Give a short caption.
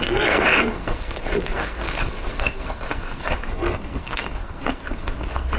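Close-miked eating of spicy roast chicken: skin and meat bitten and torn from the bone, with moist chewing throughout.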